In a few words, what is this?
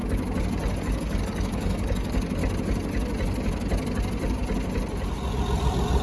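threshing machine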